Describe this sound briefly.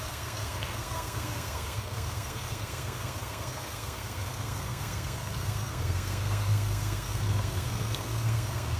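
Crinkle-cut fries deep-frying in hot oil in a wok, the oil bubbling and sizzling steadily over a low rumble.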